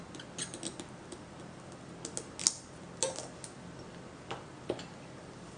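Light, scattered clicks and taps from handling wax-seal tools: a brass-headed seal stamp stood back upright on the table and a hardened wax seal picked off a marble tile. The sharpest click comes about two and a half seconds in.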